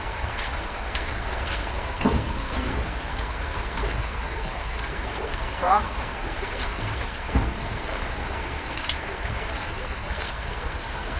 Vilnius, Lithuania, under Raiteliu bridge
microphones under pedestrians bridge over river Vilnia
Vilniaus miesto savivaldybė, Vilniaus apskritis, Lietuva, 30 October 2021, ~17:00